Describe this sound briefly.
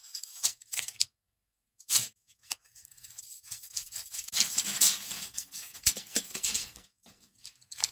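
Handling noise from taking apart a plastic tape measure: scattered small clicks and taps of a screwdriver, plastic case parts and the steel blade reel.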